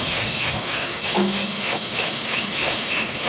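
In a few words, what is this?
hoof trimming equipment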